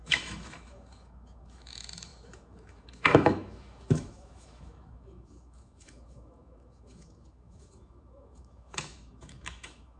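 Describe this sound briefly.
Stiff construction paper being handled and folded: a string of short rustles and crinkles.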